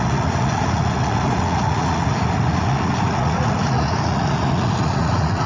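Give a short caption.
Two combine harvesters running steadily while harvesting, a continuous engine and threshing drone.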